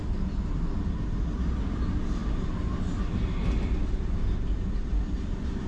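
Düsseldorf Airport SkyTrain, a suspended monorail, running with a steady low rumble.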